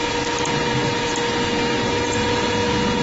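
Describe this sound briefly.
Steady hiss and hum of the recording microphone, with a few faint, scattered clicks of a computer mouse.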